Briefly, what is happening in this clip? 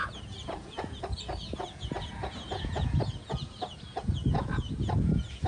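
A brood of chicks peeping continuously in quick high chirps over a hen's steady clucking, with a few longer drawn-out calls.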